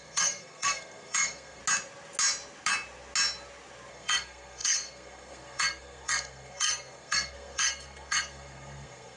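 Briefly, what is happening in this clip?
Chipping hammer knocking slag off a freshly stick-welded bead on steel plate.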